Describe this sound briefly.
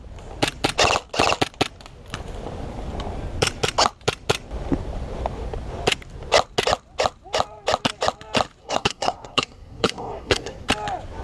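Airsoft rifle firing in several rapid bursts, each a quick string of sharp cracks, with pauses between the bursts.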